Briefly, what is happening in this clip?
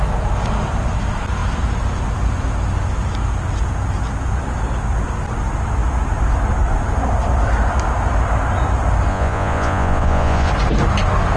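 Steel wool rubbing on a small metal fishing-reel part.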